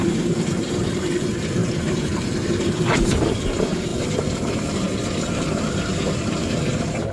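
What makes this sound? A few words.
running water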